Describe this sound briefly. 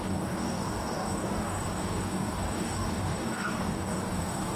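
Distant F450 quadcopter hovering and flying low, its motors and propellers giving a steady insect-like buzz.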